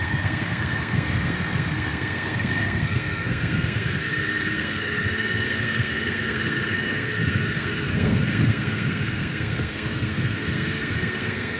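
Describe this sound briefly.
Truck-mounted mobile crane's diesel engine running steadily under load while it lowers a suspended home section, a low rumble with a steady high whine over it.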